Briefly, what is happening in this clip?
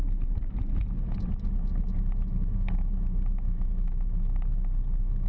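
Car engine and road noise heard inside the cabin while driving, a steady low drone.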